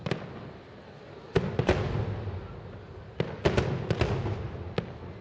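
Aerial fireworks bursting overhead: a dozen or so sharp bangs, some spaced apart and some in quick clusters about one and a half and three and a half seconds in, each trailing an echo.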